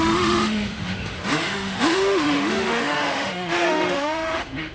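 Motocross dirt bike engine running hard on the track. Its note is steady at first, then dips and rises several times as the rider works the throttle.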